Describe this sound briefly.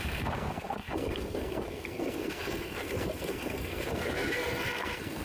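Mountain bike descending a dirt trail: wind buffeting the camera's microphone over the rattle and knocking of the tyres and frame on rough ground.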